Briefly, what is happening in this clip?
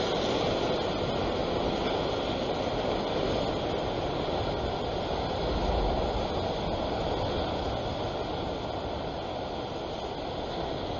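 Sea surf surging and washing around a rock ledge, a steady rushing of white water, with wind on the microphone.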